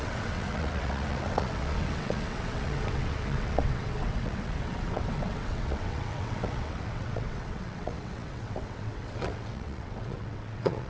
Collégiale Saint-Martin, Angers, France - (607) Church square before noon
Church square before noon; ORTF recording.
recorded with Sony D100
sound posted by Katarzyna Trzeciak
France métropolitaine, France, 23 August 2019, ~12:00